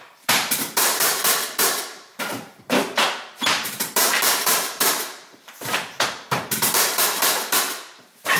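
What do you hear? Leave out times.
Flooring nailer struck with a mallet, driving nails into hardwood strip flooring.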